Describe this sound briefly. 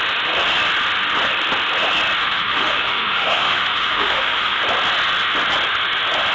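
Sticker labeling machine running.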